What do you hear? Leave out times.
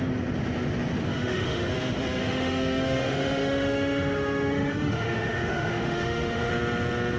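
Cagiva Raptor 125 motorcycle engine running under way.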